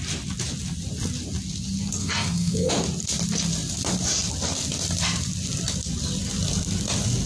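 Squid sizzling on a wire grill over glowing coals: a steady high hiss with scattered crackles and sharp pops, the loudest about two and a half seconds in.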